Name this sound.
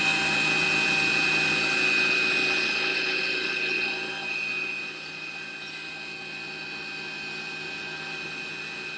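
CNC router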